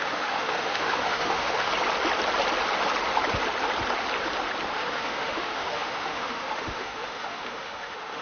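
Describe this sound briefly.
Steady rushing, splashing water from pool water features: deck jets, bubblers and a spa spillway.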